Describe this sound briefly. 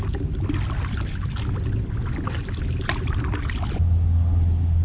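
Kayak paddle strokes, with the blades splashing and dripping water, over a low rumble.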